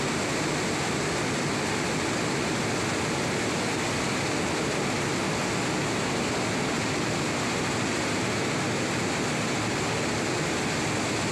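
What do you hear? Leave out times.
Wheat flour mill machinery (roller mills, sifters and pneumatic fans) running on a trial run, a loud steady roar that does not change. The rolls of the first roller mill have not yet been engaged.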